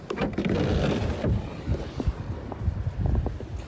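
Rear liftgate of a Ford Escape being unlatched and opened: a few clicks from the release and latch, a second or so of rustling noise as the gate goes up, and a sharper click about one and a half seconds in.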